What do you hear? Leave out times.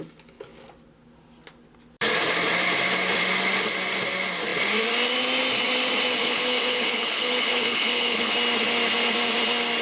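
A few light knocks.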